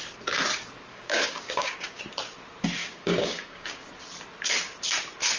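A deck of oracle cards being shuffled by hand: a run of short, soft swishes and riffles coming at an uneven pace.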